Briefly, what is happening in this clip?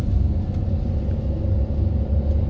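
Steady low rumble of a car's engine and tyres heard from inside the cabin while driving slowly, with scattered faint clicks and one short hiss late on.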